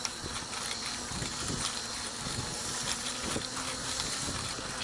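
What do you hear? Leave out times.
Outdoor ambience with a steady low hum of an idling vehicle engine, with scattered light knocks and taps.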